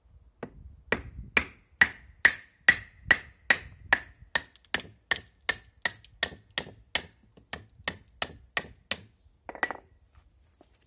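Ganzo 7453 folding knife being batoned into a small stick: about twenty even blows, two to three a second, each with a short metallic ring. A rougher crackling sound comes near the end.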